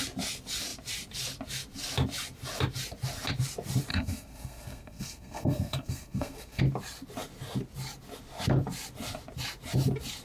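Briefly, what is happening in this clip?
Kitchen knife being worked by hand against a wooden test rig.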